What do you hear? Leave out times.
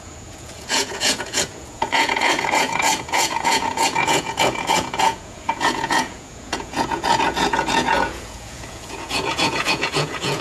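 Hand file scraping along a curved piece of wood clamped in a bench vise.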